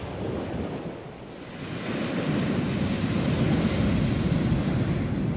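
Ocean surf breaking on a beach, with wind buffeting the microphone; the rush of the waves grows louder about two seconds in.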